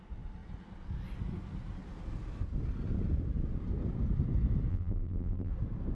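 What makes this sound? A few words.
bus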